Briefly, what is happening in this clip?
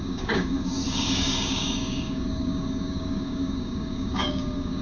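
Inside the cab of a standing SGMM Sprinter electric train: a steady low hum of the train's equipment, broken by a few sharp clicks.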